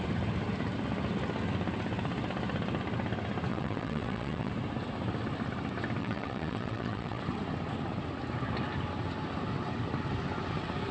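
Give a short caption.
Tugboat's diesel engine running steadily under towing load, its propeller churning the river water into a constant low drone.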